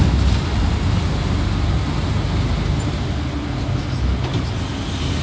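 A bus's engine and road noise heard from inside the passenger cabin, a steady low rumble, with a brief knock just after the start.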